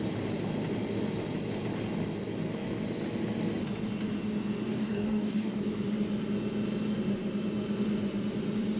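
Self-propelled forage harvester chopping standing corn, heard from inside the cab: a steady engine and machine drone under load with a constant low hum. The engine is held at about 1,800 to 1,900 rpm, right where she likes it.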